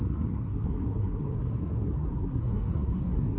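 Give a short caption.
Steady cabin rumble inside a Boeing 737 MAX 8 in flight, descending toward landing: engine and airflow noise, with a faint steady whine over it.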